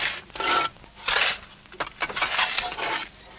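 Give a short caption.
Pipe-bed shovel scraping through sand along a wooden template frame, shaping a trench bed for a water main. It comes as a series of about six scraping strokes, the first the loudest.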